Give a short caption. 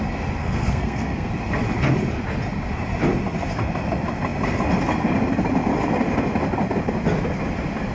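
Freight train's container wagons rolling past, steel wheels clacking on the rails over a steady rumble, with scattered sharper clicks.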